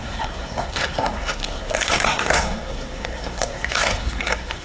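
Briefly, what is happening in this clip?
A golden retriever chewing a raw green bell pepper: irregular crisp crunches as its teeth bite through the flesh.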